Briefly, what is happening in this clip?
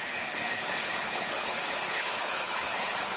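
Homemade bandsaw mill running: its small gasoline engine drives the band steadily under load as the blade cuts the first bark slab off a hickory log.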